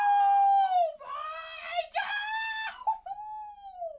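A man's loud, high-pitched excited scream, drawn out in several held cries one after another, the last one falling in pitch as it trails off at the end.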